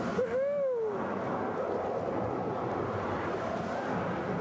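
Rushing water under a raft on a water-ride channel, with wind on the microphone, steady and loud. About half a second in, a rider's short whoop rises and then falls in pitch.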